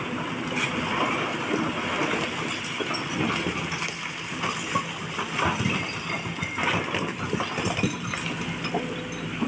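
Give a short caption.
SANY crawler excavator's diesel engine running under load while its steel bucket digs into and scoops broken quarry rock, stones scraping and clattering against the bucket and each other in irregular bursts.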